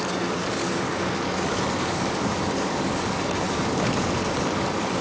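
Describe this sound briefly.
Steady engine hum and tyre noise of a vehicle driving on a wet road, heard from inside the cab.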